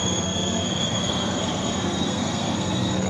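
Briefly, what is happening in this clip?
Passenger train carriages rolling along a station platform: a loud rumble with high, drawn-out wheel squeals.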